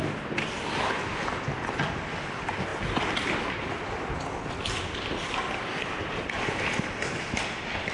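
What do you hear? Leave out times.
Ice hockey play close to the net: skate blades scraping and cutting on the ice, with many short sharp clacks of sticks and puck.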